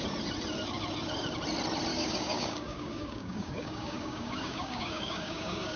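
Radio-controlled scale rock crawler's electric motor and geared drivetrain whining steadily as the truck crawls along.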